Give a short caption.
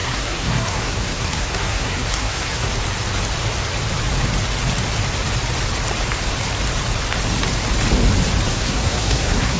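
Steady heavy rain hissing, with low rumbles of distant thunder that swell a few times.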